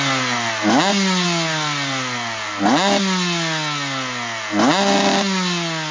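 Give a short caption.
Dirt bike engine running.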